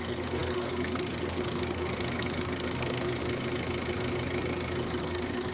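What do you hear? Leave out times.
Bosch VA diesel injection pump running steadily on a Hartridge AVM2-PC test bench, the bench motor driving it at constant speed during calibration, with a steady hum under the mechanical clatter.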